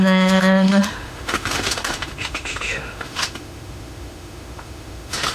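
A woman's held "mmm" hum at one steady pitch for about a second, then light clicks and rustles as small bath-product packaging is handled, with a few more clicks near the end.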